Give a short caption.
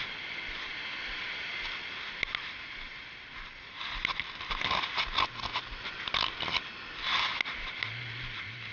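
Surf washing on the shore as a steady rush, heard through a waterproof GoPro housing, with irregular sharp clicks and knocks from the housing swinging on its neck cord.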